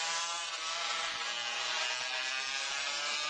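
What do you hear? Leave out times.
Several vintage racing motorcycles passing on a circuit, their engines buzzing and rising and falling in pitch as they rev through the gears.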